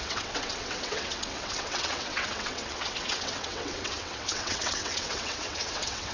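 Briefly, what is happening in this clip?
Steady rain falling, with many single drops ticking sharply among the hiss.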